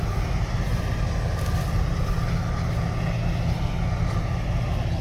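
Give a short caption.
Combine harvester running in standing wheat: a steady low engine and machinery drone with a higher whine that shifts in pitch a couple of times, slowly growing fainter as the machine moves away.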